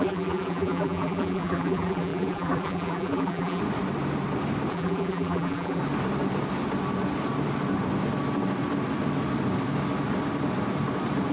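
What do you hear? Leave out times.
Plastic agglomerator running, its rotor blades spinning in the drum and churning shredded HDPE fishing-net scrap: a loud, steady mechanical rumble with a steady hum and a faint high whine.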